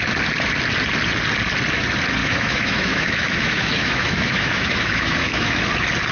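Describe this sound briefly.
Steady running water with a constant rushing hiss that does not change.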